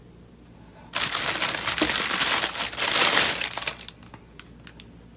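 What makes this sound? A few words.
plastic bag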